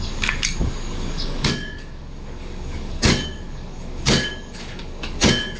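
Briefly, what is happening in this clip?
Green-gas blowback Glock 19 airsoft pistol: a few light clicks as the magazine is seated and readied.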